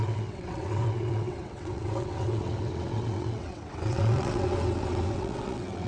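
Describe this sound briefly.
JCB backhoe loader's diesel engine revving under load as the front bucket scoops and lifts soil.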